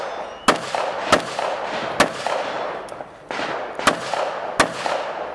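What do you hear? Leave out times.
Pistol shots in quick strings, each with an echo tail.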